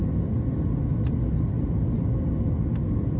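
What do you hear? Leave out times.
Steady, loud cabin roar of a Boeing 737-8 MAX climbing after takeoff: the CFM LEAP-1B turbofans at climb power and the rush of air along the fuselage, heard from a window seat.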